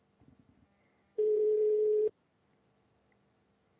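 Telephone ringback tone: a single steady beep about a second long, heard over the line while an outgoing call rings before it is answered.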